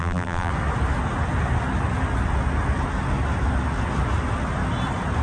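Steady low outdoor background rumble, with no distinct events.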